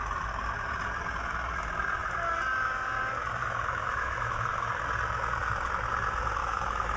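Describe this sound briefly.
Class 31 diesel locomotive engine sound from a model railway DCC sound decoder, played through a small standard speaker and a bass reflex speaker. The engine runs steadily as the model loco moves along the track.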